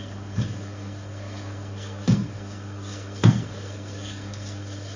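Wooden rolling pin knocking three times on a granite countertop while rolling out pie dough, the last two knocks the loudest, over a steady low hum.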